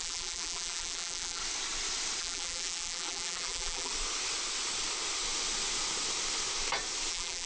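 Marinated Korean-style beef short ribs sizzling on the hot grate of a PK GO portable charcoal grill as more pieces are laid on: a loud, steady hiss, with a brief click about six and a half seconds in.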